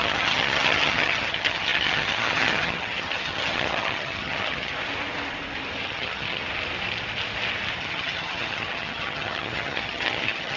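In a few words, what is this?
bicycle tyres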